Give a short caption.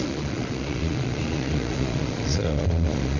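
Steady low workshop background rumble with a few light clicks.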